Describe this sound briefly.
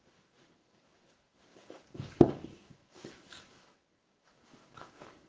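A golden retriever and a black Labrador puppy play-fighting, making irregular short scuffling, snuffling and mouthing noises.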